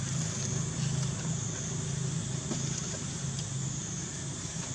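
Steady outdoor background noise: a continuous low hum with a high-pitched drone above it, and no distinct events.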